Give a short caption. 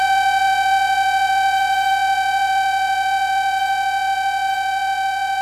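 Tracker 3001-120 emergency siren sounding its steady alert signal.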